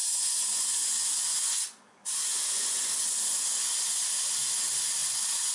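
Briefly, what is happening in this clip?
Trapped air hissing steadily out of a cast iron radiator's bleed valve opened with a radiator key, as the refilled hot-water heating system is bled of air.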